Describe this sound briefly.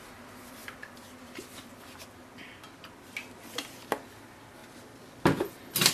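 Kitchenware handled at a nonstick frying pan as cooking oil is poured in from a plastic bottle: scattered light clicks and taps.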